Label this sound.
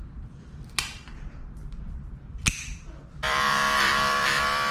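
hair clipper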